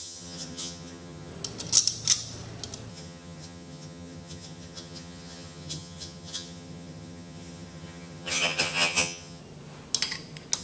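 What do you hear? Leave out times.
Small metal tubing and fittings being handled and fitted onto a stainless steel pneumatic pump motor: scattered light metallic clicks and clinks.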